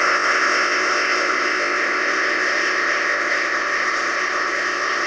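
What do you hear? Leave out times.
The motor of a homemade machine starts up and runs steadily.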